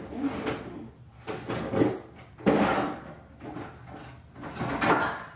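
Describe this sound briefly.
Bathroom drawers and cabinet doors being opened and shut and their contents moved about while someone searches for a can of hair setting spray, in about five separate bursts of sliding and knocking.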